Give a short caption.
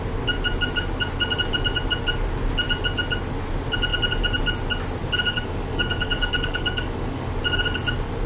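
Ultrasonic probe driven by a function generator in pulse oscillation, giving off trains of rapid, short high-pitched beeps at one steady pitch, broken by brief gaps.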